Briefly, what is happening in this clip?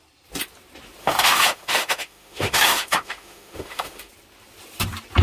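Short-handled hoe chopping into packed clay soil.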